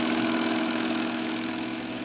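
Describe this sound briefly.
Bell & Howell 253A 8mm film projector running, a steady motor hum with film passing through the sprockets.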